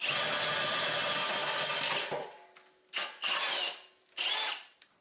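Cordless drill boring into the stainless steel wall of a beer keg: one steady run of about two seconds, then three short bursts in which the bit squeals against the steel. A short pitched tone starts just before the end.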